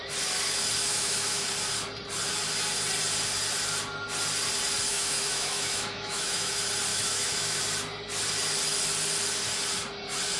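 Roland wide-format printer printing vinyl decals, its print-head carriage shuttling back and forth across the media: a steady mechanical whir and hiss over a low hum, dipping briefly about every two seconds.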